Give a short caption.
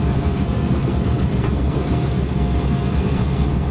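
The B-25's two Wright R-2600 twin-row radial engines running, a loud, steady drone heard from inside the fuselage.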